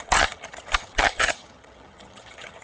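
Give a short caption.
Clear plastic wrapping crinkling and crackling as hands handle it and pull it off a car stereo unit.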